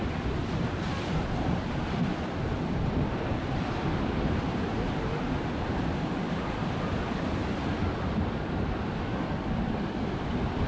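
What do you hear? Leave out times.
Rushing, churning water as jet-ski ride gondolas plough through a water basin at speed, throwing up spray, with wind buffeting the microphone.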